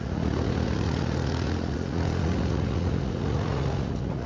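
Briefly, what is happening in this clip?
Motorcycle engine running steadily while riding, heard from the rider's seat.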